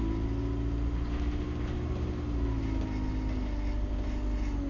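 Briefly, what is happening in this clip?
Alexander Dennis Enviro 200 single-deck bus heard from the rear of the saloon while driving: a steady low engine rumble with a droning hum that rises and falls a little in pitch.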